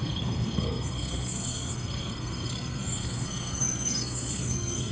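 Military convoy cargo trucks driving past, a steady low engine and road rumble that eases slightly after the start. A high chirp repeats about twice a second over it.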